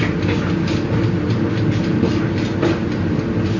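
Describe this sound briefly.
A steady low hum with scattered light clicks and knocks in a kitchen.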